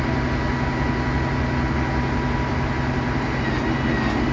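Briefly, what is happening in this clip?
Boom truck crane's engine running steadily at a constant speed, with a thin, steady high whine above the low rumble.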